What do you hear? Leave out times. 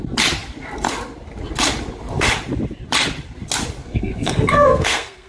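Lead-weighted Florida cracker cow whip cracked again and again in a steady rhythm.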